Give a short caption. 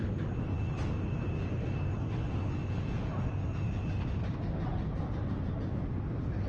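Steady low rumble and hum of running workshop machinery.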